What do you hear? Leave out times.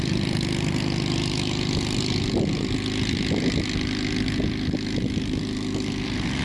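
Supermarine Spitfire T9's Rolls-Royce Merlin V12 piston engine and propeller running on the runway.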